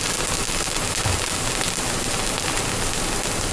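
Pizza sizzling in a hot frying pan on a stove turned down to low heat: a steady, quiet sizzle with many small scattered crackles.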